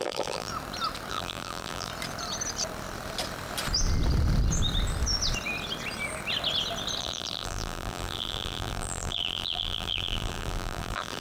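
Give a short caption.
Songbirds singing and chirping, many short calls overlapping throughout.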